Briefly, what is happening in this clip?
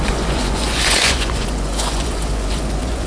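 Stainless steel bench scrapers knocking and scraping on a silicone baking mat while crumbly scone dough is gathered and pressed into a block, with soft pats from gloved hands on the dough.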